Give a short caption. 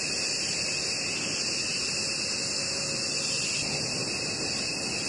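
Jet engines running steadily: a high turbine whine over a rush of noise.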